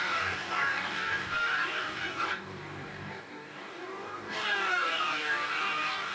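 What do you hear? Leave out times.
Chisel mortising machine running as its hollow chisel and bit are pushed into a wooden beam over and over.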